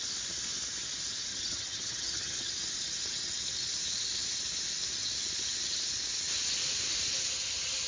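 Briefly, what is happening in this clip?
LUSH April Showers bath bomb fizzing in bathwater: a steady soft hiss.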